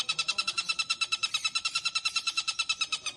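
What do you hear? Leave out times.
Oriental dollarbird (tengkek buto) giving its long, unbroken cackling chatter (ngekek panjang), a fast run of harsh repeated notes that wavers slightly in pitch.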